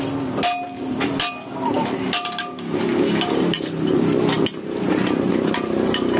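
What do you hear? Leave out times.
Hand-forging of a leaf-spring bolo blade: a hammer strikes the hot blade on a steel anvil with a short metallic ring on each blow.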